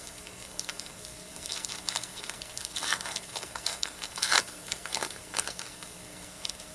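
Foil wrapper of a 2014-15 Panini Totally Certified basketball card pack being torn open and crinkled by hand: faint scattered crackles starting about one and a half seconds in, busiest around the middle, dying away about six and a half seconds in.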